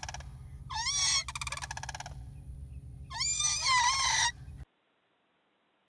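Sandhill cranes calling: three bouts of loud, rolling, rattling bugle calls that cut off suddenly about four and a half seconds in.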